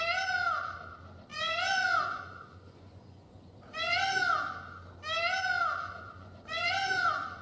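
A cat meowing six times in a row, each meow rising then falling in pitch.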